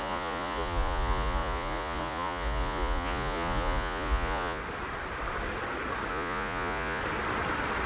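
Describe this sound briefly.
Steady rush of running water from a forest stream and waterfall, with an uneven low rumble beneath it.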